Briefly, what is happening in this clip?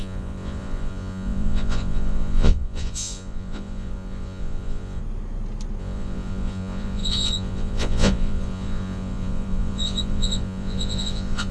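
Volvo FL truck's diesel engine running steadily, heard from inside the cab.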